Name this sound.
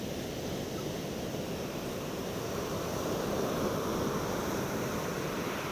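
ocean surf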